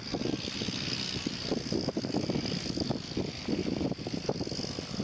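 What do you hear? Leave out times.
Wind buffeting the microphone in uneven gusts, with a thin steady high hiss above it.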